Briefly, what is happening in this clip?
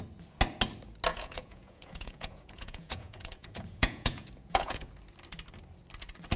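Torque wrench and socket clicking and clinking on a wheel's lug nuts as each nut is torqued to 80 foot-pounds in turn. The sharp clicks come irregularly.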